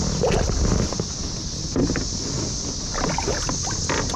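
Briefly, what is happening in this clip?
Knocks and handling noises on a kayak as a rock bass is netted.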